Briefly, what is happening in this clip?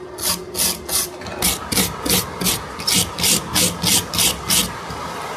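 Short, dry scraping strokes: a few separate ones.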